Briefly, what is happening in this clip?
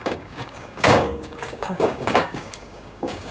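Irregular knocks and clicks in a small room.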